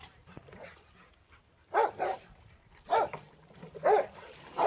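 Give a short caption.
Rottweilers barking in play, many short barks in quick flurries.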